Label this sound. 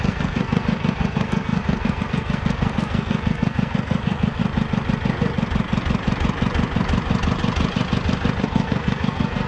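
boat engine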